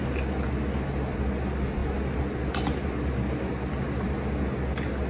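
A person chewing a mouthful of shrimp taco, with a few sharp mouth clicks, over a steady low hum.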